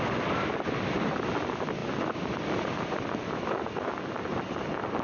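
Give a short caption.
Coastguard AW189 search-and-rescue helicopter flying low overhead, its rotors and turbines running as a steady, rapidly chopping rush, mixed with wind buffeting the microphone.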